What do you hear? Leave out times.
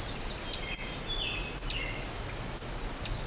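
Steady high-pitched insect chorus.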